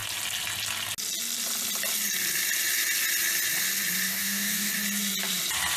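Curry leaves, dried red chillies and cumin seeds sizzling and crackling in hot oil in a small steel pan as the tadka tempering is made.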